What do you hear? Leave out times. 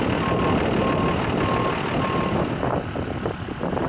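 Aircraft tow tractor running.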